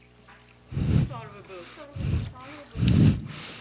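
Water from a plastic pitcher splashing into a plastic foot-bath basin in three short pours about a second apart, topping up a hot foot bath. Faint speech comes between the pours.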